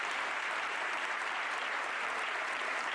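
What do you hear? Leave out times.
A large crowd applauding with sustained, steady clapping.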